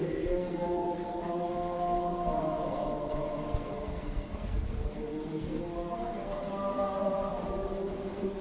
Lisboa, Nossa Senhora sa Encarnação
Portugal, European Union